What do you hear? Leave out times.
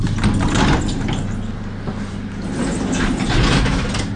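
Interior doors of an electric suburban train carriage being handled.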